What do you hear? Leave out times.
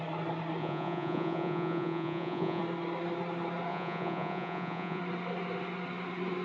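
Seibu 2000 series electric commuter train running, heard from inside the car: a steady traction-motor hum over wheel and rail noise, its pitch slowly rising as the train gathers speed.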